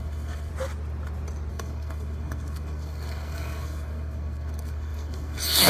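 Ice skate blades scraping hard across the ice near the end in a stop that sprays ice shavings, the loudest sound by far, swelling up and cutting off. Before it, a steady low hum with a few faint scuffs as the skater pushes up off the ice.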